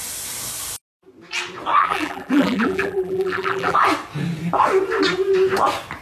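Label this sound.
baby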